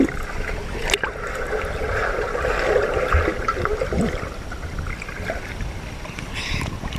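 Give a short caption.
Muffled water sloshing and bubbling heard through an underwater camera as a swimmer moves through the pool, with a few sharp clicks and knocks.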